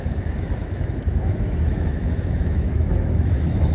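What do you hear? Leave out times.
Steady low outdoor rumble, with faint high-pitched tones coming and going.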